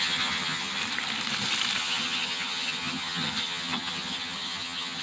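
Sliced onions sizzling as they go into hot oil in a large aluminium pot: a steady frying hiss with scattered small crackles, easing off slightly as the oil cools under the onions.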